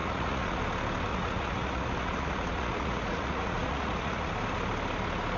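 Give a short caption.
A large vehicle's engine idling, a steady low hum.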